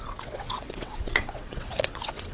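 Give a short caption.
Close-miked biting and chewing of crisp jalebi, with irregular crunches and crackles throughout. There are a couple of dull low thumps.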